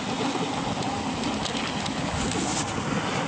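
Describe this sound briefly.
Dogsled runners sliding over a packed snow trail at speed: a steady rushing, scraping noise with a few knocks and rattles from the sled's frame.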